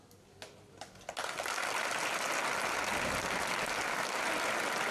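A large crowd of spectators suddenly breaks into loud, sustained applause about one and a half seconds in. Before that it is fairly quiet, with a few sharp clicks.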